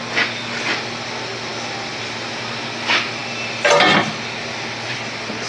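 Cat-back exhaust pipe and muffler clanking against the underside as they are pushed into place on the hangers: a few light knocks, then one louder clank about four seconds in, over a steady low hum.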